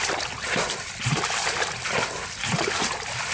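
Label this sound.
water splashing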